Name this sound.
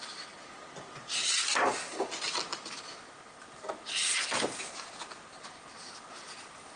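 book pages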